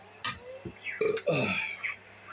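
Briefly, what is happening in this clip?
A man burping and making short throat noises while eating: several brief sounds.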